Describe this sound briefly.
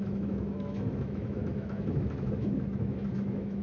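Passenger train running with a steady rumble and a constant low hum.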